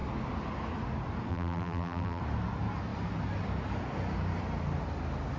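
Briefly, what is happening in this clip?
Busy city-street ambience: steady road traffic along a wide avenue with passers-by talking nearby.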